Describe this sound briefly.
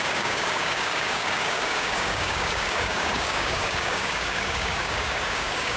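Floodwater running with a steady rush.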